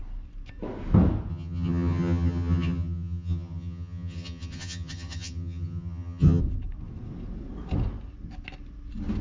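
Metal clinks, scraping and light rattling as a tool is worked into a steel engine breather pipe to dig out caked oil and carbon, with a couple of knocks, the loudest a little before six and a half seconds in.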